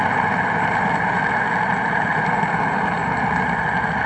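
Metal ship's-wheel fidget spinner spinning on its bearing, giving a steady, even whir.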